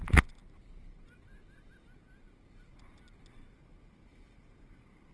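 A loud burst right at the start, then quiet outdoor background with a brief run of about six quick bird chirps about a second in.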